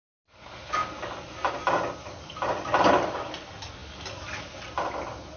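The steady sizzle of deep-frying cuts off abruptly at the very start. Then come light metal clinks and scrapes of a wire-mesh skimmer and spoon against an iron kadai as fried gulgule are lifted out of the oil.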